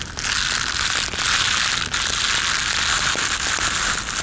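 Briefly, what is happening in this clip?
Close-miked ASMR crinkling and rustling, a dense stream of small crackles and clicks with a few sharper clicks here and there.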